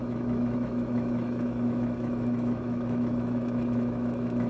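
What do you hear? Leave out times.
Drill press running with a steady hum, its bit drilling holes through an aluminum plate.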